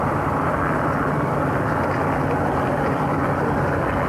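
Steady, distant engine noise of a Beriev A-40 Albatros jet flying boat running on the water, with no breaks or changes in level.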